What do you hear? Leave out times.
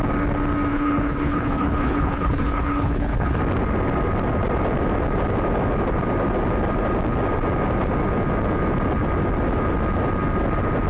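Yamaha 40 hp outboard motor running flat out on a speedboat at speed, with water and wind rushing past the hull.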